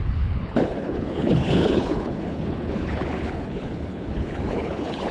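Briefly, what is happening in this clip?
Wind rumbling on the microphone over small waves lapping at a sandy shore.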